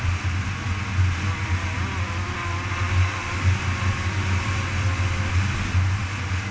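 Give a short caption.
Dirt bike engine running hard at a steady high speed, its pitch wavering only slightly, heard from an onboard camera with heavy wind rush on the microphone.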